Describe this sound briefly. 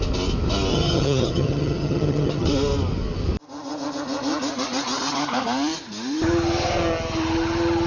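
Single-cylinder two-stroke engine of a 1996 Kawasaki KX250 dirt bike with an FMF Gnarly pipe, revving up and dropping back again and again as it is ridden hard through the gears, with wind and trail noise on the helmet microphone.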